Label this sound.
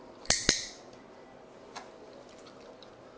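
clicker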